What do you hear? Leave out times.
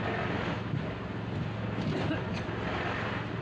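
A small engine running steadily, with intermittent voices and sharp knocks from work on the slab.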